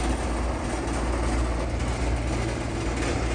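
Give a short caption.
Steady low mechanical rumble with a hiss of moving air, as from building ventilation equipment and ductwork running.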